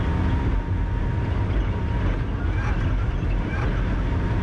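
Cockpit noise of a MINI John Cooper Works Buggy driven at speed on a gravel track: the engine running hard over a steady rumble of tyres and wind, with a few brief clatters about two, three and four seconds in.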